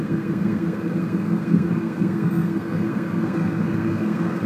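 Steady low hum of room background noise, unchanging, with no speech over it.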